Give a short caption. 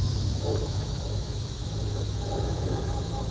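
Steady high-pitched chorus of insects chirring outdoors.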